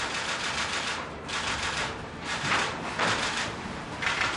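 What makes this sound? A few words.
camera shutter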